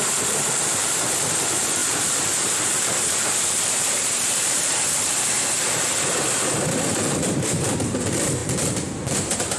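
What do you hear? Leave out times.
Kerala temple fireworks finale (vedikettu): a dense, unbroken barrage of firecracker explosions so close together that they merge into one continuous, very loud rumble.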